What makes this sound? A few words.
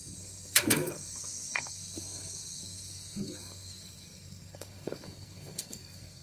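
shovel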